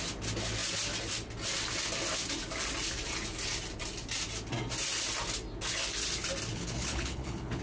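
Aluminium foil crinkling and rustling as it is folded and pressed down over the edges of a baking tray, in irregular crackles.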